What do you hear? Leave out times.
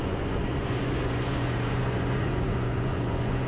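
Car driving at a steady speed: a steady engine hum with tyre and road noise that does not rise or fall.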